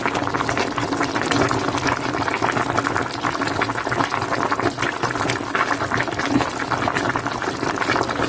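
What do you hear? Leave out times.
Pot of salmon sinigang broth at a steady boil: a continuous, dense crackle of small bubbles popping at the surface.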